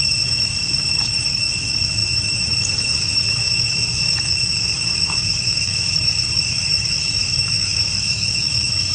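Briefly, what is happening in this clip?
Steady high-pitched insect chorus, a continuous drone at two steady pitches, over a low rumble.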